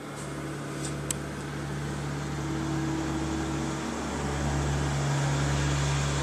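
Steady low machine hum, like an appliance motor or fan running, cutting in abruptly.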